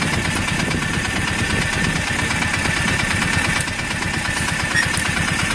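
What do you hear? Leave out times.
Auto-rickshaw engine idling with a steady, even chugging.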